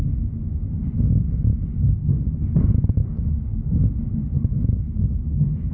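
ED4M electric multiple unit heard from inside the passenger car: a steady low rumble of the car running along the track. A quick clatter of wheel knocks comes about two and a half seconds in, and a single click follows about two seconds later.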